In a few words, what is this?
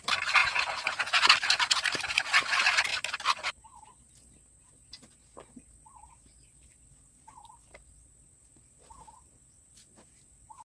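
flour mixing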